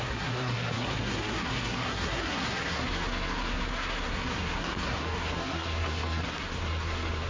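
Steady rain falling, an even hiss, with a low steady hum underneath.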